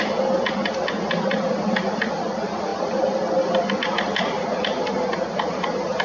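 Great spotted woodpecker hammering with its bill at a pine cone wedged into a crevice of the trunk, its anvil, to pry out the seeds: irregular sharp taps that come in short clusters, several a second, with brief pauses between.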